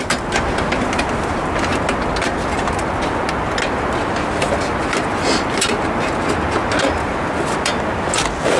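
Metal hobo stove being handled: irregular sharp clinks and knocks, about twenty of them, the loudest about two and a half and five seconds in, over a steady rush of wind.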